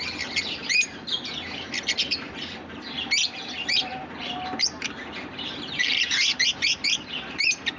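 A flock of lovebirds, Fischer's and blue masked, calling with short, sharp chirps and squawks that overlap into thick chatter about five and a half to six and a half seconds in.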